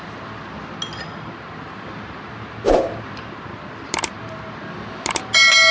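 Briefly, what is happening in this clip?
Metal spoon clinking against a ceramic bowl of rice porridge. A few sharp taps come first.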